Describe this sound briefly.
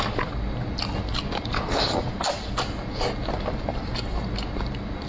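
Mukbang eating sounds.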